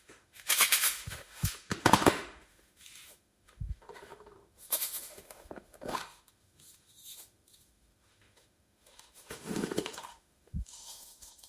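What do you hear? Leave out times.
Irregular rustling, crinkling and tapping of plastic packets, cases and a shaker bottle being handled, squeezed and shaken, with glitter and sequins falling into a glass dish of clear slime. The sounds come in separate short bursts with a few sharp clicks among them.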